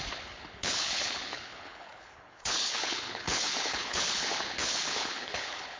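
Rifle fire in a practical shooting stage: five shots, a single one followed after a pause by four in quicker succession about two-thirds of a second apart, each trailing off in echo.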